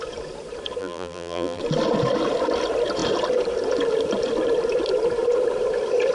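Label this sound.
scuba bubbles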